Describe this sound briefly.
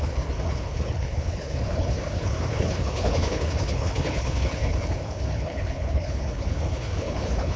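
Freight train of multilevel autorack cars rolling steadily past: a continuous low rumble of the cars with faint clicking of wheels on the rails.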